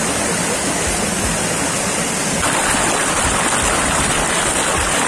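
Shallow stream running over rocks, a steady rush of water. About two and a half seconds in, the rush becomes louder and brighter.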